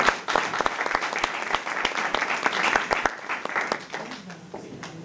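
Audience applauding, dense clapping that thins out and dies away about three and a half seconds in, leaving a faint murmur of voices.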